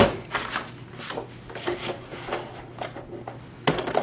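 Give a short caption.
Xyron adhesive machine fed by hand as paper pieces pass through it.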